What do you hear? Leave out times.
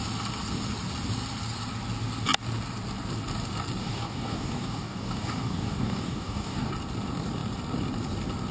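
Steady low rumble of wind and rolling tyres picked up by a handlebar-mounted action camera on a bicycle riding a wet paved path, with a few sharp knocks from bumps or handlebar rattle.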